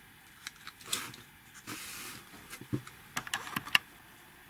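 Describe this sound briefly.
Small kit pieces from a wind-up toy truck model being handled and pressed together by hand.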